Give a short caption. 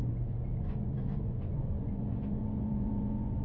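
Cabin noise inside a moving city bus: a steady engine and road drone with a low hum, and light rattles and clicks now and then.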